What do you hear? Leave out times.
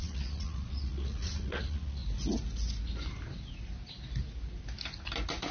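Puppies eating from a plastic plate and stepping about on concrete: faint, scattered small clicks and smacks.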